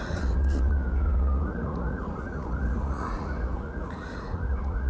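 Emergency vehicle siren: a slow wail that rises and falls, switching about two seconds in to a fast yelp of about three warbles a second.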